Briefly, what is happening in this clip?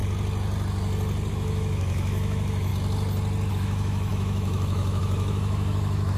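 Komatsu D20 small crawler bulldozer's diesel engine running steadily as it pushes and spreads a load of dirt.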